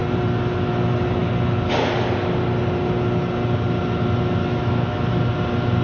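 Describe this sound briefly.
Steady machinery hum of a large industrial hall, with several held pitches over a low rumble.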